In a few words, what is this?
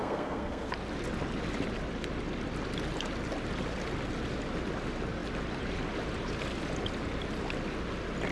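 river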